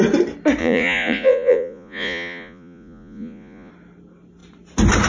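Laughter and breathy voice sounds for the first two seconds, then a quiet stretch with a faint steady hum. About five seconds in, a sudden loud noise comes in and voices return.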